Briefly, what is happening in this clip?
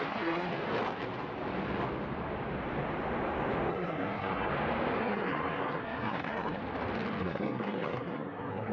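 Jet aircraft flying past at a distance: a loud, steady rush of jet engine noise.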